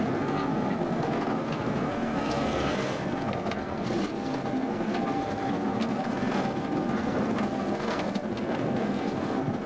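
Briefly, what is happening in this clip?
Steady engine and road noise heard from inside a moving bus, with scattered rattles and a faint steady whine.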